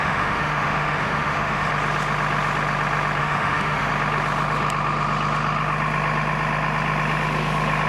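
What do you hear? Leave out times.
Fire engine's diesel engine running steadily with a constant low drone.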